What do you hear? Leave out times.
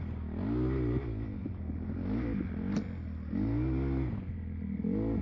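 Dirt bike engine revving up and down over and over as it is ridden hard on a dirt track, heard from on the bike, with short knocks and clatter from the bike over the rough ground.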